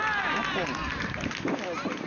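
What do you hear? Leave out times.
Young footballers' shouts on the pitch.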